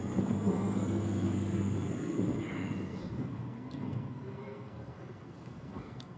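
Garbage truck running, its engine pitched low with a high squeal over it that holds for about three seconds and then stops, after which the truck noise eases off.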